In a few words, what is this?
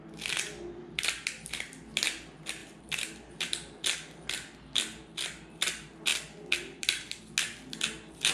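spice grinder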